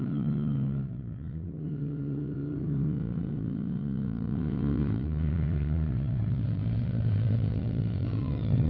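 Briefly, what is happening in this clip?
An engine running loudly and steadily, its pitch shifting up and down as the revs change.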